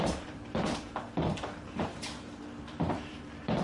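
Stuart Weitzman high-heeled pumps striking a wooden floor in walking steps: sharp heel clacks, about two to three a second and unevenly spaced.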